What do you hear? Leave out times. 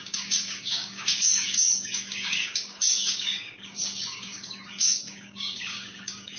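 Flock of budgerigars chattering, with a constant stream of chirps and warbles and many loud, sharp calls standing out from it.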